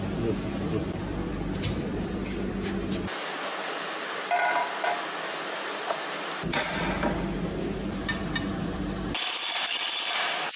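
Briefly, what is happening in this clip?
Metal engine parts and hand tools clinking and knocking as a bare engine block is assembled.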